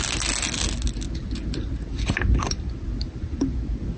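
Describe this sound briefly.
Plastic model-kit parts being worked with small hobby tools.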